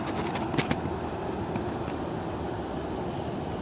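A road vehicle driving by: a steady rush of tyre and engine noise.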